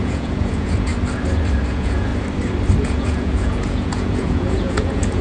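Small scissors snipping around a piece of paper, a run of faint, irregular snips and paper rustling.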